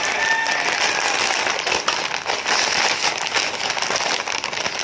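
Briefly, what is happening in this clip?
Plastic courier mailer bag crinkling and crackling as it is handled and cut open with scissors: an irregular run of short crackles and snips.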